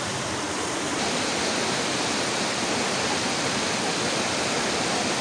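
Steady rush of running water: a shallow rocky stream, with water spilling from a wooden spout into the pool and jugs below.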